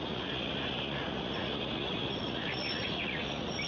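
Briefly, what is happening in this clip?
Woodland ambience: a steady high hiss with scattered short bird chirps and brief high whistled notes.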